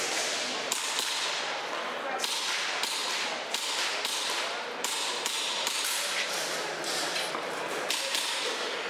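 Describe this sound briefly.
An airsoft pistol firing many shots in quick, uneven strings, each a sharp short crack, over a continuous background of hall noise and distant chatter.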